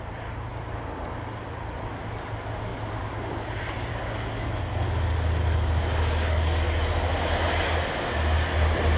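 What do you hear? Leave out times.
Class 185 Desiro diesel multiple unit passing at speed.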